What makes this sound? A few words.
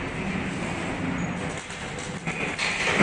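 angle grinder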